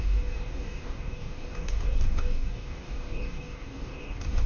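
Typing on a computer keyboard: scattered key clicks, some in quick little runs, over a faint steady hum.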